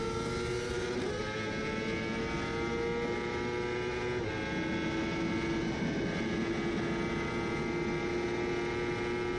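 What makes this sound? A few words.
motorcycle engine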